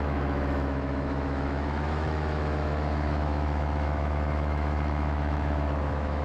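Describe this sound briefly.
Paramotor engine and propeller running steadily under power.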